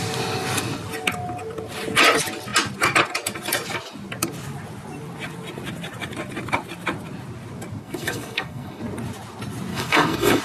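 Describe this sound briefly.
Screwdriver and small steel parts of an old safety razor blade sharpener clicking and scraping as it is taken apart: scattered sharp metallic clicks and short scraping strokes.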